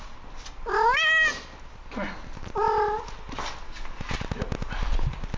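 Domestic cat meowing twice: a rising meow about a second in and a shorter, level one about two and a half seconds in. A loud burst of rustling noise comes near the end.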